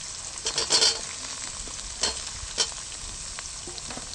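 Diced carrots and green capsicum sizzling in hot oil in a steel karahi, with a steady hiss. A steel spatula scrapes and knocks against the pan several times, loudest about a second in.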